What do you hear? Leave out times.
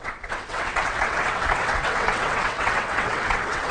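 Audience applauding.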